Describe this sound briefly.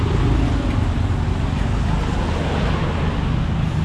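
Traffic noise on a rain-wet street.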